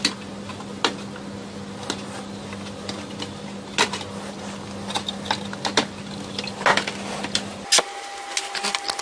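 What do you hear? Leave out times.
Irregular clicks and light knocks of a Kenwood KA-34 amplifier's front panel being handled and unclipped from its chassis, fingers working its clips.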